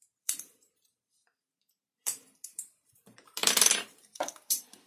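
Loose plastic Lego bricks clicking and clattering against each other as a hand rummages for a piece, with a single click early, a longer rattle a little past halfway, and a few sharp clicks near the end.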